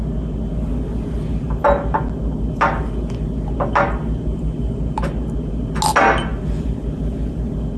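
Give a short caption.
Cut-glass tealight holders clinking as they are set down and handled on a tabletop: about a dozen separate sharp clinks with a brief ring, irregularly spaced.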